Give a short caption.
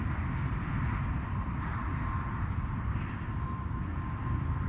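A steady low rumble with a hiss over it, and a faint thin steady whine running through it.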